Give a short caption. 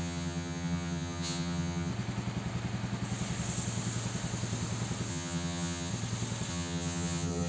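Royal Enfield Hunter 350's single-cylinder engine running steadily at idle in gear, turning the rear wheel and drive chain on a stand for chain lubrication.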